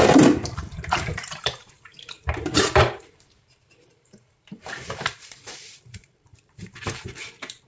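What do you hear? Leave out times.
Kitchen tap running into a steel sink, splashing over raw meat being rinsed by hand in a plastic bowl.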